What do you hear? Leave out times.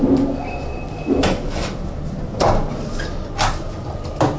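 A handful of sharp metallic clicks and knocks as the aluminium rail and side profile of a sliding door panel, with its roller wheel, are handled and pushed into place.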